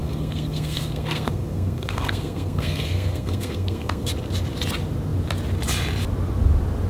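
Paper and plastic package contents being handled by hand: intermittent rustling, sliding and small clicks, over a faint steady low hum.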